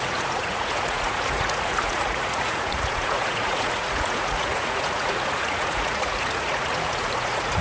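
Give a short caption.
Shallow river running over a riffle: a steady, even rushing of water.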